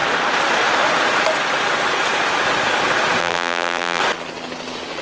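Fast water rushing and churning, a steady loud rush, with one sharp click about one and a half seconds in. Near the end it cuts to the quieter, steady hum of a helicopter's engine as it lifts off.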